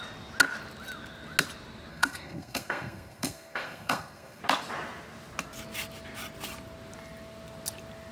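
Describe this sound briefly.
Large knife chopping mutton and rib bones on a wooden board.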